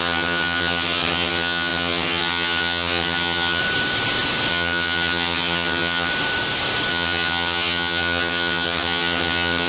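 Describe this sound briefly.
Turntable pallet stretch wrapper running as it wraps a loaded pallet: a steady hiss-like machine noise with a constant high whine, and one short knock late on.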